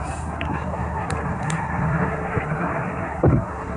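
Steady rush and splash of river water around a canoe, with a single sharp knock about three and a half seconds in.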